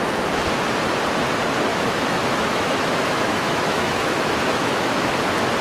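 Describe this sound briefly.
Fast mountain stream rushing over rocks: a loud, steady, unbroken rush of white water.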